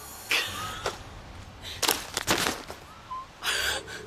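A woman gasping and sobbing in three short breathy bursts over a low steady hum.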